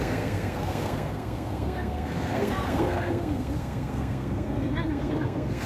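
Sea water washing at a beach, with wind buffeting the microphone and faint voices in the background.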